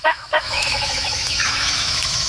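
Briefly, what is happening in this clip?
Turkey yelping.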